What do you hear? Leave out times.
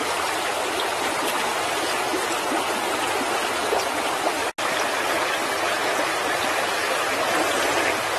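Steady rushing of running water, like a stream, with a few faint clicks.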